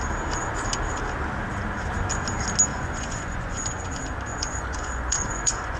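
Scattered light metallic ticks and clinks as the long centre bolt of a Holden Commodore's top idler pulley is turned out of the pulley by hand, over a steady background hiss.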